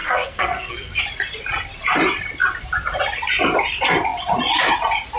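A pen of young pigs grunting and snuffling as they root on a wet concrete floor, in a busy run of short, irregular sounds, a few of them dropping in pitch.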